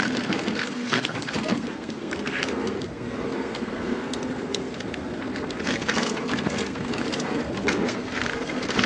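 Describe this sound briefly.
2021 Scott Spark 970 full-suspension mountain bike ridden down a dirt trail, heard from a handlebar-mounted camera: a continuous rumble and rush of tyres on dirt, with frequent clicks, knocks and rattles from the bike over roots and bumps.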